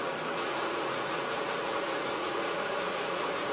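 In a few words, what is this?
lathe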